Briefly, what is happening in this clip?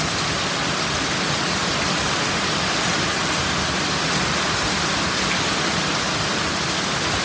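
Heavy rain falling steadily, a dense, even hiss that holds the same level throughout.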